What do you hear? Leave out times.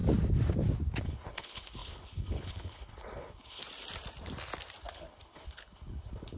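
Cordless power saw making a hinge cut in a tree branch.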